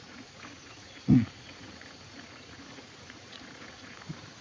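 Banana flowers and greens simmering in water over a fire, with faint bubbling and scattered small ticks. One short, louder low sound comes about a second in.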